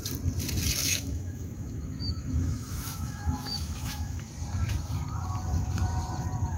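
Outdoor field ambience: a steady low wind rumble on the microphone, a short rustle of handling about half a second in, and faint bird calls.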